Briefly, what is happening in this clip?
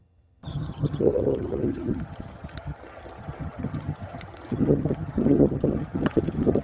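Wind buffeting the microphone of a camera mounted low on a moving touring bicycle, in loud irregular gusts.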